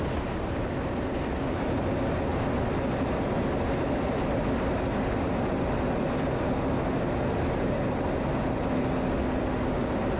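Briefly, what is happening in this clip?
Heavy semi-trailer truck driving along at a steady speed: its diesel engine drones at an even pitch over steady road and tyre noise.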